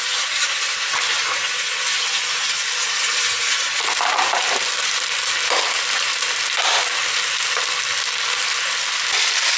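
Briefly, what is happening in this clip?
Thinly sliced beef sizzling in a hot skillet, stirred and scraped with a wooden spatula. A few clicks and a brief hiss come first.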